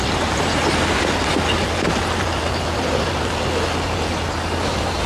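A steady low rumble with a few faint knocks between about a half and two seconds in.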